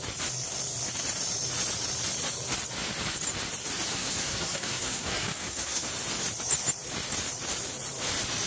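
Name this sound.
compressed air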